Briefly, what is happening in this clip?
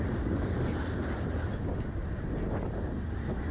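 Freight train boxcars rolling past close by: a steady, loud noise of steel wheels running on the rails, heaviest in the low end.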